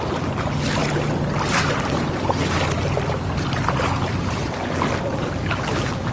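Footsteps wading and splashing through shallow seawater and wet sand, about one step a second, over a steady low hum.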